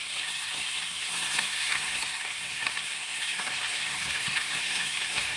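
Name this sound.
frying meat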